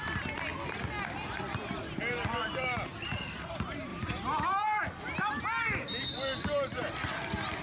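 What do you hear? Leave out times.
Many voices of children and adults talking and calling out at once around a basketball game, with short knocks of the ball and feet on the court.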